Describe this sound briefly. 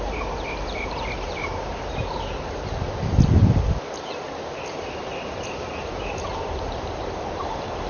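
A steady high insect drone, with faint bird chirps now and then.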